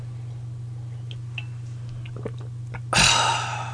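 A person drinking from a metal tumbler, with faint small clicks of sipping and swallowing, then a loud breathy exhale about three seconds in that fades out over most of a second. A steady low hum runs underneath.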